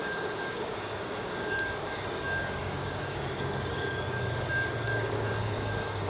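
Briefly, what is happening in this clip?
Low engine drone of a distant approaching diesel locomotive over steady outdoor background noise.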